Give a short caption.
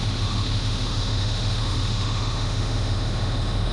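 Engine of a 1967 Chevrolet C30 truck idling steadily, a low even hum.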